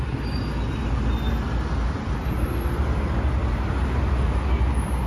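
Busy road traffic, with buses and cars running along the road in a steady low rumble.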